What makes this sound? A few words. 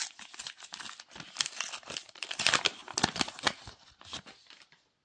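card pack wrapper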